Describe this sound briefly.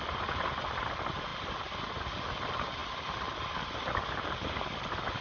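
Steady rumble and rattle of a bicycle rolling fast down a steep asphalt descent, heard through a handheld phone shaken by the road.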